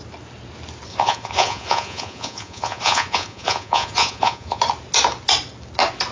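A metal spoon clinking against a drinking glass while stirring: an irregular run of sharp clinks, several a second, starting about a second in.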